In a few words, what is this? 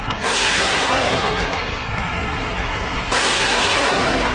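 howitzer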